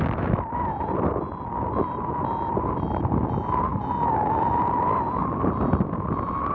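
Wind rushing over the microphone in paraglider flight, with a steady high tone that wavers slightly through the middle and stops about six and a half seconds in. Then the wind rush turns suddenly louder and brighter.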